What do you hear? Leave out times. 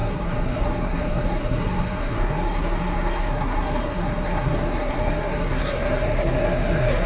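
Articulated city bus running close by, a low engine hum with a steady whine over it.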